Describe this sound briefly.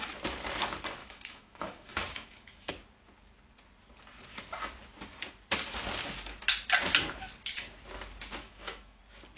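Wrapping paper crinkling and rustling as hands fold and press it around a large box, in uneven spells of crackling with short quiet gaps and a few sharper crackles.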